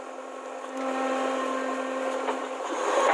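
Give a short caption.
JCB backhoe loader's diesel engine running under hydraulic load as the boom lifts a full bucket out of a trench.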